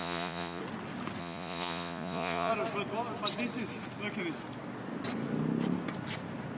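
Tennis balls struck by racquets in a practice rally, a sharp pop every second or two, with people's voices talking faintly in between.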